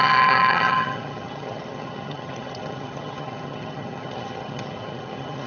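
PRESTO fare-gate card reader sounding its rejection tone, a steady buzzing tone that cuts off about half a second in: the card has already been tapped and is refused. A steady low machine hum continues underneath.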